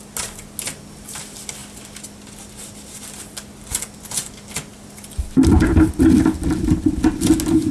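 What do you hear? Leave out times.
A deck of oracle cards being shuffled by hand: scattered soft clicks and taps of cards against each other.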